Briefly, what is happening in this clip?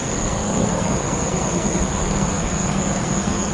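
Steady, high-pitched insect trill, faint, with a low hum and a light hiss underneath.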